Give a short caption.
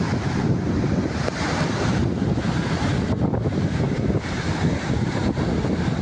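Sea surf breaking and washing up onto a sandy beach, a steady rush of water with wind buffeting the microphone.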